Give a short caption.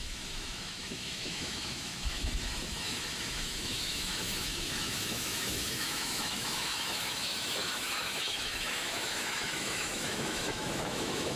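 Steam tank locomotive hauling a short train of wooden goods wagons, approaching and passing close by with a steady hiss of steam that grows louder.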